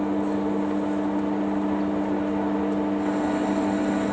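Metal lathe running, its chuck spinning with a steady hum from the motor and gearing, during a single-point thread-cutting pass.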